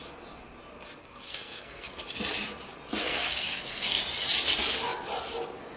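Hands handling a long cardboard fluorescent-tube box, sliding it on a tabletop and lifting it: rubbing and rustling of cardboard, loudest in the middle.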